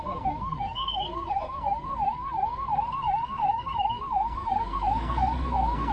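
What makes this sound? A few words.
ambulance siren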